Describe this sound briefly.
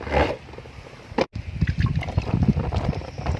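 A large knife cutting and trimming young jackfruit by hand, with scattered knocks and scraping.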